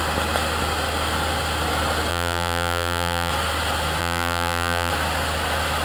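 Cessna light aircraft's piston engine and propeller running steadily, heard inside the cabin: a strong low hum under an even hiss.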